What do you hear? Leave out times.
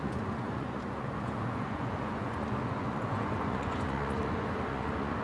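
Steady low background rumble, like road traffic.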